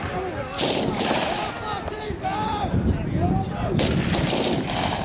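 Irregular rifle shots and short bursts of machine-gun fire, several shots close together in places, with people's voices calling in the gaps.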